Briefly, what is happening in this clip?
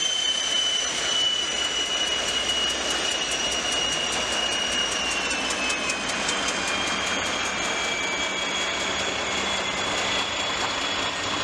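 Two TEM2 diesel locomotives pulling away under power with a train of tank wagons.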